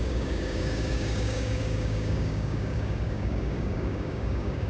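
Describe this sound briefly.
A car driving at speed on a highway, heard from inside the cabin: a steady low rumble of tyres and engine.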